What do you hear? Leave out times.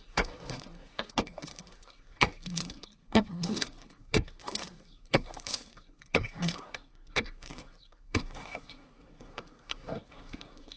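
Hand tool striking hard, dry earth and stone over and over, digging out a cave wall.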